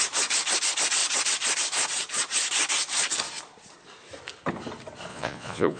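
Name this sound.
sanding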